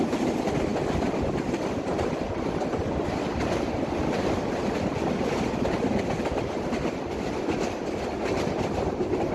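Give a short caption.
A train running along the track with a steady rumble.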